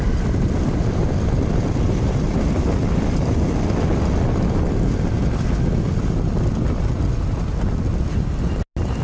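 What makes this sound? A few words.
wind noise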